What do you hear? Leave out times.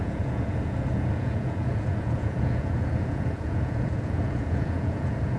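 Steady low outdoor rumble with no distinct engine note.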